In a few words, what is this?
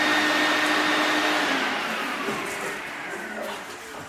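electric motor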